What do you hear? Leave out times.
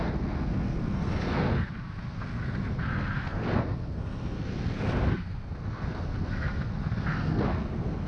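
Wind rushing over the camera microphone as a skier descends.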